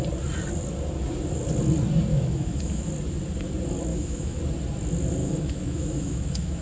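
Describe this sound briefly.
A steady, high-pitched, pulsing insect chorus.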